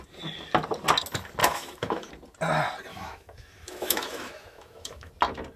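Metal clicks and clunks from a hand hydraulic crimping tool being pumped and handled while it crimps a lug onto a heavy battery cable. The knocks are irregular, a cluster of them in the first two seconds and a few spaced out later.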